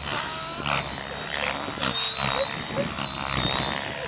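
Radio-controlled model helicopter flying past, its motor and rotors giving a steady high whine that wavers slightly. A brief sharp knock about a second in.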